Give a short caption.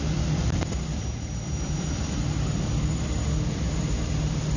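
Light propeller aircraft's engine and propeller droning steadily, heard from inside the cabin.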